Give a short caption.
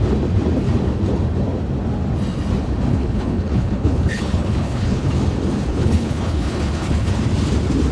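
Freight cars of a Norfolk Southern mixed freight train rolling past close by: a steady rumble and clatter of wheels over the rails, with a few brief high wheel squeals.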